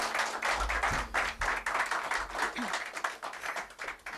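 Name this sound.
audience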